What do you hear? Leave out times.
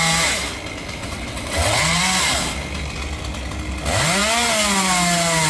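Chainsaw cutting a tree trunk.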